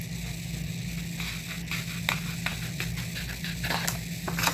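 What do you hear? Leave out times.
Small craft scissors trimming a sticker and paper planner pages being handled and pressed down: a few scattered light clicks and rustles.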